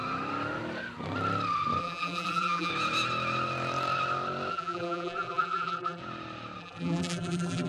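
Car tyres squealing in one long, steady screech with an engine running underneath. About six and a half seconds in, the squeal stops and rougher engine and road noise takes over.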